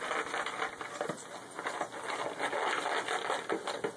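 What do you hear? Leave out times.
Yellow Labrador retriever crunching dry kibble from a stainless steel bowl: rapid, irregular crunching and clicking that comes in spells with brief pauses.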